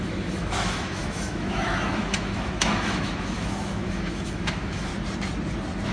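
A sheet of paper being slid and rustled between a 3D printer's nozzle and build plate to gauge the gap during bed levelling. A few sharp clicks come through, over a steady low hum.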